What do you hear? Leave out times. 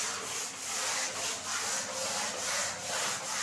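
Whiteboard eraser rubbing across a whiteboard in repeated quick back-and-forth strokes, a faint scratchy swishing as the board is wiped clean.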